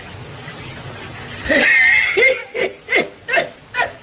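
Film-soundtrack hiss, then about a second and a half in a high pitched cry followed by a run of five short laugh-like yelps, about two and a half a second, fading away.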